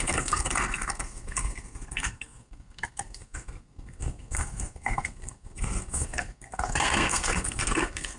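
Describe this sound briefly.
Large dogs sniffing and shuffling about, with scattered, irregular clicks and clatters from metal dog bowls.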